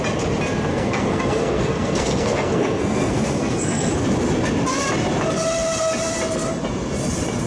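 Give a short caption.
4-4-0 steam locomotive working past with a heavy low rumble.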